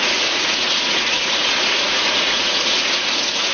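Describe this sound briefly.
Loud, steady rush of water pouring across a flooded test roof and draining into a siphonic roof outlet, with a rattling, churning edge.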